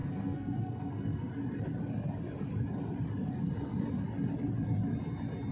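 Airliner cabin noise on the approach to landing: the steady low drone of the engines and the airflow, with faint thin whines above it.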